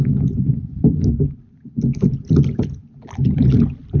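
Water gurgling and slapping against the stern of an inflatable rowboat as it is rowed, coming in uneven surges about once a second with small splashes and clicks.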